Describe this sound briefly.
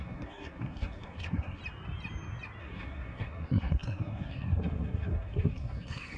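Gulls calling, many short overlapping cries.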